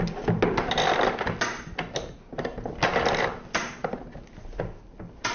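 Plastic strap-retractor knob on the underside of a Cosco Smart portable booster seat, turned to let out its nylon webbing strap. A run of irregular plastic clicks and scrapes, with several louder rasps as the strap slides out.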